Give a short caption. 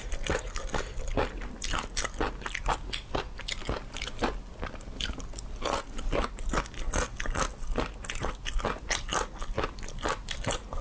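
Close-up chewing of crunchy chicken cartilage: a rapid, irregular run of sharp crunches with biting and mastication.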